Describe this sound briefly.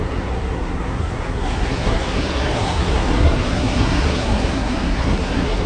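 Ocean surf breaking and washing over rocks, with wind buffeting the microphone in a steady low rumble.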